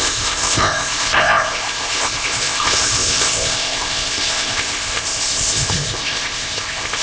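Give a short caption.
Cornflour-coated strips of king oyster mushroom frying in hot oil, a steady sizzle, while a metal fork stirs them.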